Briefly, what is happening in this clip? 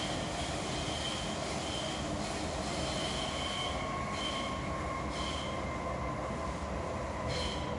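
MTR M-Train subway train running through a tunnel, heard from inside the carriage: a steady rumble of wheels and motors on the track.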